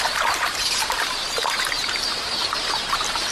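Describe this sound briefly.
Water splashing and pattering with a flock of queleas chirping, as helmeted terrapins seize a bird at the water's edge and crowd in on it.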